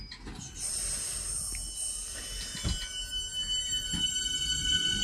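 Class 465 Networker electric multiple unit powering up to move off. A steady high electrical whine comes in about a second in. Near three seconds two clearer steady tones join it, and the pitch starts to rise towards the end as the train begins to roll.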